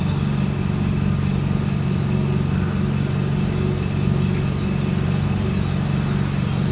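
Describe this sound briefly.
Steady low mechanical hum, like an engine running at idle, with several steady low tones over a faint even hiss.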